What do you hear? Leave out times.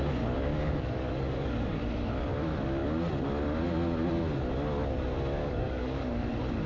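Off-road motorcycle engine heard close up from a camera mounted on the bike, revving up and down as the rider works the throttle and gears.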